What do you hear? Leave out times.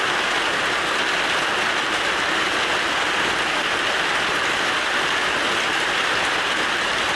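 Steady rain falling, an even unbroken hiss with no breaks or gusts.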